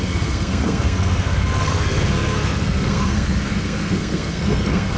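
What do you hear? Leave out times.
Steady low rumble with an even hiss over it: a ghee tadka frying in a pan over a high gas flame.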